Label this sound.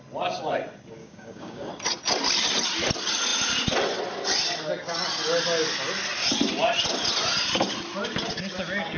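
RC truck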